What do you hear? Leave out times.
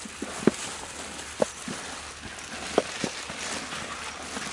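Plastic-gloved hands mixing chicken legs in batter in a metal bowl, with a few sharp knocks as the pieces and hands strike the bowl.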